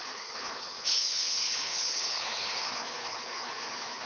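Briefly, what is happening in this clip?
ScotRail Class 170 Turbostar diesel multiple unit moving slowly along the platform: steady diesel and wheel noise with a high whine.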